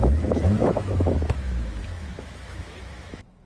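Wind rumbling on the microphone outdoors, with indistinct voices over it; it cuts off suddenly near the end.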